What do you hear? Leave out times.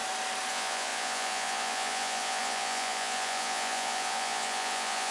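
Kubota tractor's diesel engine running steadily while pulling a round baler through rice straw, with a steady whine over the machine noise.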